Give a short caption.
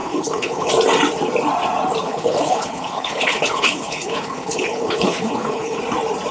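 Water running from a bathroom sink tap while it is splashed onto the face to rinse it, with a few louder splashes.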